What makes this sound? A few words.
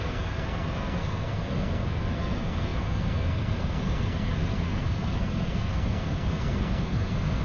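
jet engine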